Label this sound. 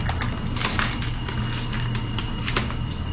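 crinkling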